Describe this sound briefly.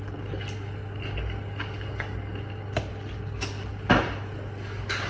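Crispy fried spring roll pastry crackling softly as it is chewed and pulled apart by hand, small scattered crunches over a low steady hum.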